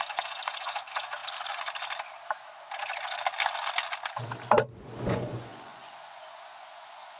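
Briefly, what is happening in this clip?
Clicking, scraping and rattling of hands working on the plastic fittings at the base of a Pentair FNS Plus DE pool filter as it is taken apart.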